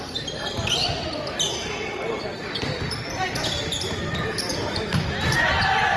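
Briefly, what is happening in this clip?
Basketball game in a gym: the ball bouncing on the hardwood floor again and again.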